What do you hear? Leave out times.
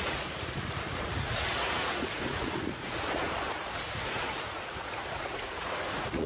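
Coastal breeze blowing across the phone's microphone, with small waves washing on the sand.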